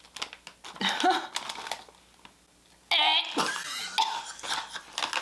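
A woman gagging and retching at the fishy smell of shrimp chips, with a sudden loud retch about three seconds in followed by more gagging sounds.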